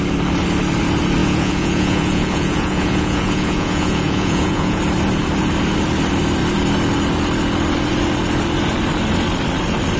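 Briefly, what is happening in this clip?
Small motorcycle engine running steadily under way, with heavy wind rush on the microphone.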